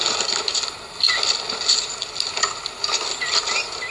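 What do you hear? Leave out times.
Eurasian bullfinches feeding on a tray of sunflower seeds: scattered light clicks and taps of beaks and seed husks, with a few short rustling bursts.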